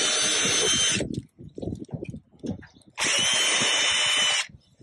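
Cordless drill/driver backing screws out of a sheet-metal heat-pump service panel: two steady runs with a whine, about a second each, at the start and about three seconds in, with light clicks and knocks of handling between them.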